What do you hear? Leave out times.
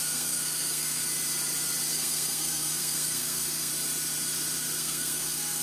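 Homebuilt sawmill's engine running steadily with a constant hum.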